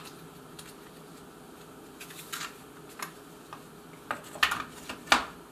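Scattered light clicks and knocks as the Desert Tech SRS airsoft rifle's grey shell half is handled and fitted against the receiver, the sharpest knock just over five seconds in.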